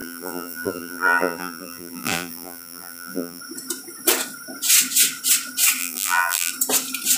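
Seasoning being shaken from a shaker over a pot of soup: scattered sharp clicks, then a quick run of taps about four and a half to six and a half seconds in, over a faint steady hum.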